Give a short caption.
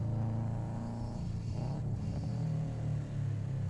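Turbocharged Subaru flat-four engine and exhaust under way on the road, the note rising and falling as the car accelerates, lifts and shifts gears. It runs with a large exhaust leak at the turbo still unfixed, and is heard both inside the cabin and at the tailpipe.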